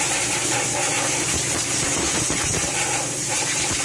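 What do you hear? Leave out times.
Compressed air hissing from a blow gun aimed at dust inside an air compressor cabinet, in one long blast that swells and eases slightly, over a steady machine hum.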